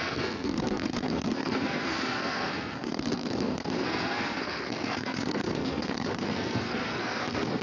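Aerial fireworks show going off in quick succession: a steady din of bangs and crackle, with thicker clusters of sharp reports about half a second in, around two and a half seconds in, and near the end.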